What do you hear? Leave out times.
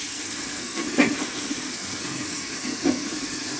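Automatic case packer for aerosol cans running: a steady machine hum and hiss.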